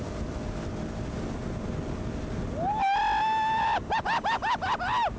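Steady wind blast on a helmet-mounted microphone at close to 100 mph, with the Husqvarna 701 Supermoto's single-cylinder engine faintly underneath. About three seconds in, the rider lets out a high held whoop for about a second, then a quick run of short high yelps.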